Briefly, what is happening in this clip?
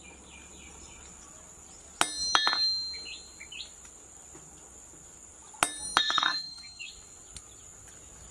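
Hand hammer striking a steel punch on the red-hot spring-steel tang of a knife blank on an anvil, punching handle-pin holes; each blow rings sharply off the anvil.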